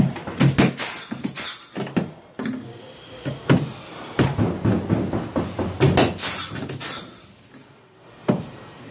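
Hand tools knocking and rattling against the aluminium gunwale of a Sportspal canoe as the seat bolts are tightened with a wrench and vise grips: a steady run of irregular sharp clanks and clatters.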